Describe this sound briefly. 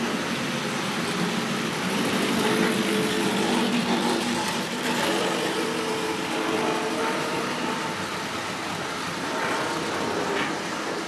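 00 gauge model trains running on the layout track: a steady whirring rattle of wheels on rail and electric motors that keeps up without a break.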